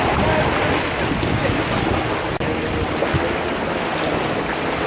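Wind buffeting the microphone over the wash of small waves at the water's edge, with a brief dropout about two and a half seconds in.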